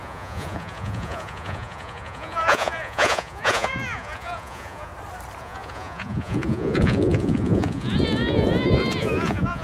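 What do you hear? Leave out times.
Men shouting across the field in short calls.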